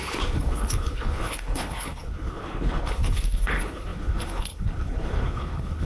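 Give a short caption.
Footsteps crunching and scuffing over loose brick rubble and grit.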